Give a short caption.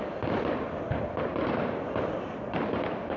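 Fireworks display: aerial shells bursting in a rapid, irregular run of bangs and crackles.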